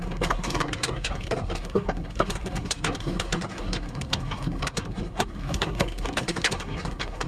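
Raindrops striking a vehicle's windshield and body, many sharp irregular taps, over a steady low hum.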